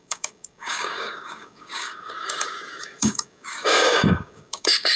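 Computer mouse clicks and keyboard keystrokes: a few quick clicks near the start and a sharp one past the three-second mark. Soft breaths come between them, the loudest about four seconds in.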